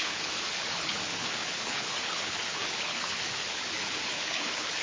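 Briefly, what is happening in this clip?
A steady, even hiss of background noise.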